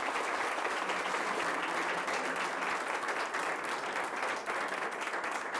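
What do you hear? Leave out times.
A standing audience applauding.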